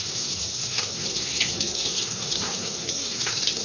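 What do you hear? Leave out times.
Shower spray running, water splashing down on a tiled shower with a dense, steady hiss of droplets.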